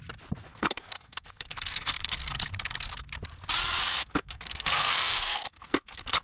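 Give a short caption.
Scattered metallic clicks and knocks of hand work on the snowcat's pinion nose-cone bolts.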